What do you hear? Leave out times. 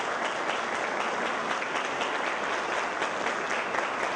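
Applause from a crowd: many hands clapping at a steady level.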